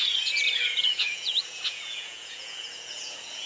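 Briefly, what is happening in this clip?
Birds chirping and twittering in quick overlapping clusters of high calls that come and go in bursts, over a steady high-pitched drone.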